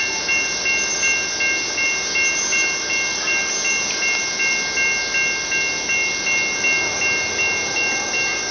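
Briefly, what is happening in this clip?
Railroad grade crossing bell ringing: a rapid, evenly repeated high ding that keeps going while the crossing is active.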